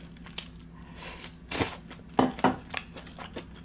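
Close-miked mouth sounds of eating shredded green mango salad: a slurp about a second in, then a couple of wet chews and small mouth clicks.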